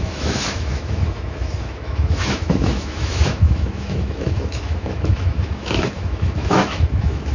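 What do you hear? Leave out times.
Knife slitting packing tape along a cardboard box, with irregular scrapes and rustles of the cardboard as the flaps are worked open.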